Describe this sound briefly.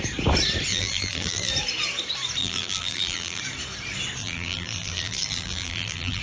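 A flock of budgerigars chirping and chattering without pause.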